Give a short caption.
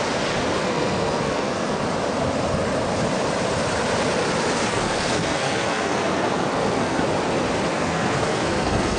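Baltic Sea surf breaking and washing up a sandy beach in a steady, continuous rush, with wind buffeting the microphone.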